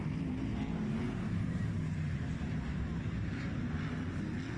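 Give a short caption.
A pack of F1 stock cars racing on a dirt oval, their V8 engines revving up and easing off as they pass, so that overlapping engine notes keep rising and falling in pitch.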